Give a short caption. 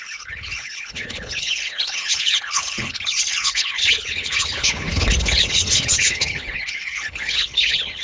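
A flock of budgerigars chattering and chirping together in a dense, rapid warble, louder in stretches.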